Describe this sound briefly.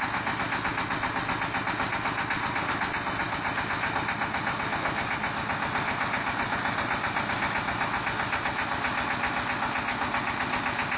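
Diesel engine of a four-wheel articulated boom lift running steadily with a fast, even pulse, powering the boom as the work basket is raised and lowered.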